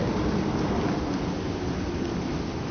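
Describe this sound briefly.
Brévent aerial tramway cabin passing close overhead, its carriage running along the track ropes with a steady low rumble.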